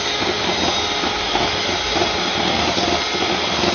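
Handheld electric mixer running with a steady motor whir and high whine, its beaters creaming butter in a glass bowl.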